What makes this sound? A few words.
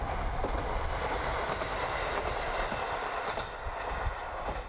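diesel railcar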